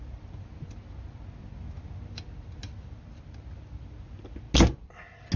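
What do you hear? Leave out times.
Scattered light clicks and knocks of tools on an old power drill's plastic housing as steel pins are worked out to separate its parts.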